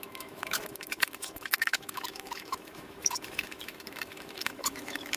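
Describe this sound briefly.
Small metallic clicks and taps of pliers working cable staples into a board, ending in a quick run of taps. A faint steady hum sits underneath for most of it.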